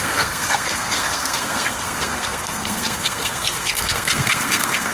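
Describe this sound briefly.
A small terrier-type dog playing in a grassy yard.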